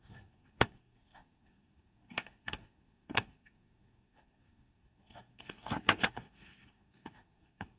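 A small paper pocket timetable card handled in the fingers: scattered rustles and sharp little paper clicks, with a denser flurry of rustling about five and a half seconds in as the card is turned over.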